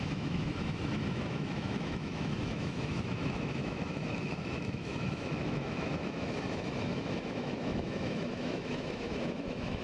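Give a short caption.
Passenger coaches of a steam-hauled express rolling past on the rails: a loud, steady wheel-on-rail rumble with a thin high ringing running over it.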